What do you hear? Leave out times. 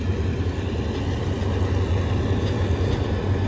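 Diesel-hauled long-distance passenger train moving through the station: the locomotive's diesel engine runs with a steady low drone over the rumble of the cars, slowly growing louder.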